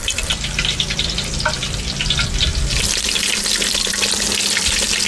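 Batter-coated eggplant slices (baingan pakoras) deep-frying in hot oil, a dense sizzling crackle. The crackle grows louder and busier about three seconds in as more slices go into the oil.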